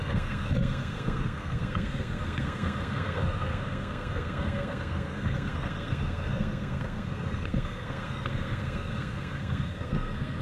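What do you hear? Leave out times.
Motorcycle engine running steadily at cruising speed, heard from the bike itself, with wind noise on the microphone.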